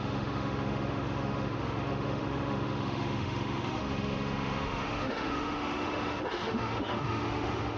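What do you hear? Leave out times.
The 9 hp single-cylinder petrol engine of a Jansen RD 500 tracked mini dumper running steadily.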